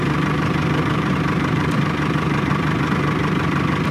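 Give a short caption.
A tractor engine running steadily at an even idle-like pace, cutting in suddenly.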